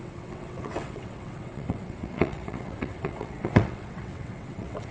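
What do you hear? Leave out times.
Light handling noises from a clear plastic speaker box being turned over and set down on a cutting mat: a scatter of small clicks and taps.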